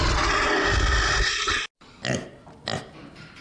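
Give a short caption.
A string of different animal sounds one after another.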